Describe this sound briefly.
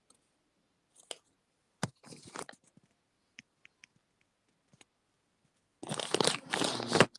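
Handling noise from a phone being moved through a bouquet.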